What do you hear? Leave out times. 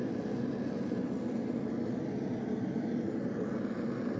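Gas burners running with a steady, unbroken rushing noise: a handheld gas torch flame heating a steel hook-knife blade, with a lit gas forge close by.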